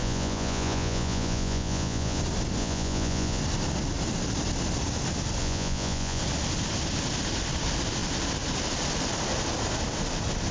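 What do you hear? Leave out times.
Rough storm sea breaking and washing up a sandy beach, a loud, steady rush of surf with wind noise on the microphone.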